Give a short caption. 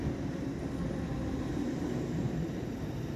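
A London Underground Piccadilly line 1973 Stock train running past close by, its wheels clattering over the rails under a whine that rises and falls in pitch.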